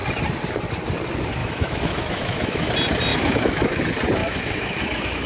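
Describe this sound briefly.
Traffic on a highway with passing vehicles and indistinct voices.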